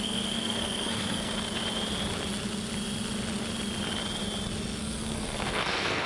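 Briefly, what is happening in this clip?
FPV drone's electric motors and propellers whining steadily in flight.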